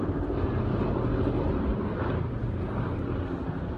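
Boeing B-17G Flying Fortress's four Wright Cyclone radial engines droning steadily as it flies past low, easing off slightly as it draws away.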